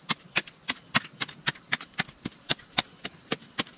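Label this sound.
digging tool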